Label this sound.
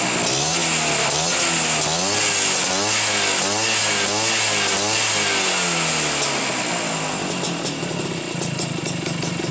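scooter exhaust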